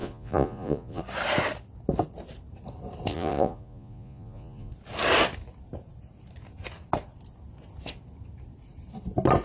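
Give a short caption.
Irregular knocks, taps and scraping from an old painted wooden siding board being handled and shifted against a wooden box.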